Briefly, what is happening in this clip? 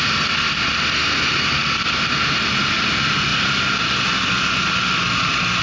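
Motorcycle engine running under way with a steady rush of wind and road noise. The engine note dips and rises a few times as the bike slows through the bends.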